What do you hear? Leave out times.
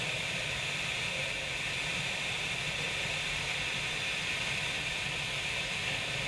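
Steady rush of airflow over and into a sailplane's cockpit in gliding flight, with no engine, loud with the canopy's small side window open.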